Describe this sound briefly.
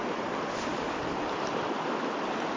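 Fast, shallow river water rushing over rocks and riffles: a steady, even rush.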